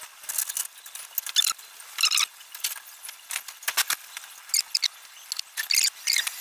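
Cloth wiping and rubbing a fat bike wheel's hub, rim and tyre: irregular short rubbing strokes, a few of them loud, with a couple of light knocks.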